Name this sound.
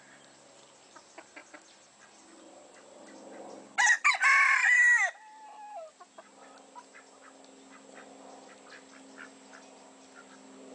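rooster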